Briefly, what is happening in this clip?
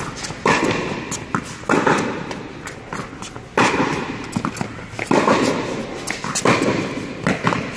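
Tennis rally.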